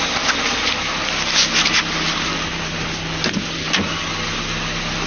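Chevrolet Beretta's four-cylinder engine idling steadily while still warming up after a cold start. Two sharp clicks about three and three and a half seconds in, as the car door is opened.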